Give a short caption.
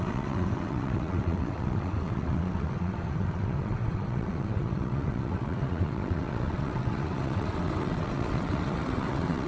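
2012 International 4300 dump truck's MaxForce DT inline-six diesel engine idling steadily.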